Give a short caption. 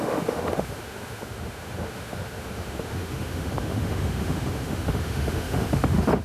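Motorboat under way at speed: the engine's drone mixed with the rush of the churning wake and wind buffeting the microphone, swelling and easing in surges.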